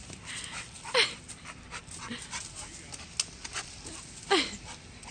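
A dog panting hard as it jumps at and tugs on a tree branch, with scattered clicks of twigs rattling. Two short whines that fall in pitch, one about a second in and a louder one near the end.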